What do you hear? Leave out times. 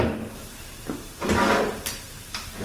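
A few sharp metal clunks as transmission parts are set down on a steel workbench.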